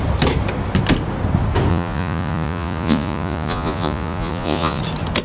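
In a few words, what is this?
clicks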